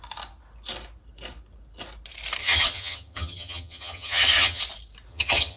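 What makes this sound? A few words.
cabbage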